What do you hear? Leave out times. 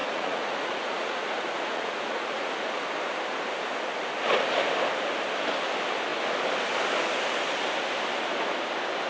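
Ocean surf breaking on the shore below, a steady wash of noise throughout.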